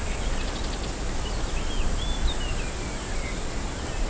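Small birds chirping in short rising and falling calls, with a quick trill of ticks about half a second in, over a low steady rumble.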